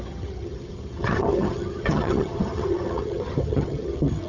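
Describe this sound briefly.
Cardboard box of scrap wire being rummaged through, with a few knocks and rustles.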